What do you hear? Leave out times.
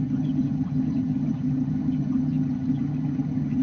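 Airbus A330-200 passenger cabin in flight: a steady low drone of engine and airflow noise carried through the fuselage, even and unbroken.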